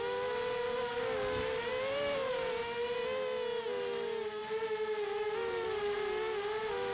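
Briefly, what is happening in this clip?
QAV250 quadcopter's brushless motors and propellers whining loudly, the pitch wavering up and down with the throttle.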